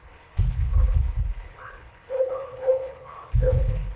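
Typing on a computer keyboard: a run of keystrokes, a pause, then another run near the end.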